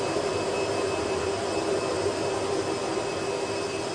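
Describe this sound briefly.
Airbus A320 full flight simulator's cockpit engine sound.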